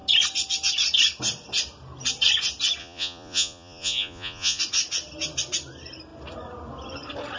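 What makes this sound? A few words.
budgerigar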